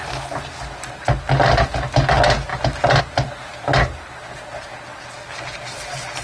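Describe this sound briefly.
Wooden spoon stirring thick melted gummy candy in a small stainless steel saucepan, knocking and scraping against the pot in irregular strokes.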